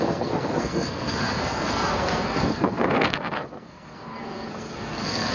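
Wind buffeting the microphone: a low, blustery rumble that eases off for about a second midway, then picks up again.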